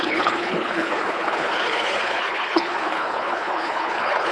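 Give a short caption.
Steady rush of wind and tyre noise picked up by a handlebar-mounted camera on a moving bicycle.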